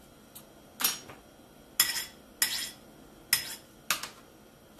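Metal fork clinking against a ceramic bowl while guacamole is mixed: about five sharp clinks spaced half a second to a second apart.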